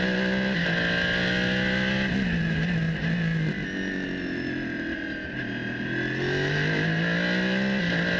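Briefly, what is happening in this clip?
Norma M20 FC prototype's BMW V8 at racing speed, heard onboard.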